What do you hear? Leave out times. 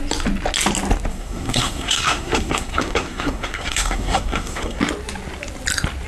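Close-miked eating sounds: biting into and chewing a fried chicken lollipop, with many irregular crunches and mouth clicks.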